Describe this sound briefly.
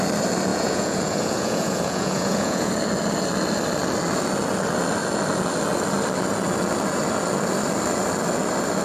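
Home-built Tesla-style pulse detonation engine, water-jacketed and fed LPG and compressed air, running continuously in resonance. It makes a loud, steady noise with a thin high whistle held over it.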